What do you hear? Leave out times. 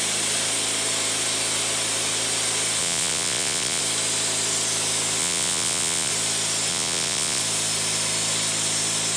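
Wood-Mizer LT40HD portable band sawmill running.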